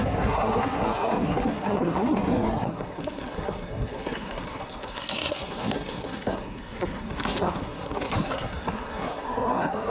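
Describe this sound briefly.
Wind buffeting the microphone of a camera on an electric mountain bike riding down dirt singletrack, a steady rushing rumble, with scattered knocks and rattles as the bike rolls over the trail.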